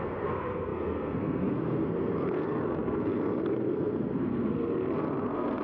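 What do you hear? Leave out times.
Eurofighter Typhoon's twin EJ200 turbofan engines, a loud, steady jet rumble as the fighter pulls up into a vertical climb.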